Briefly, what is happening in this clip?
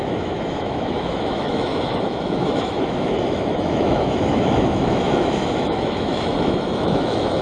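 Sea waves breaking and washing over rocks: a steady rushing surf that swells and eases.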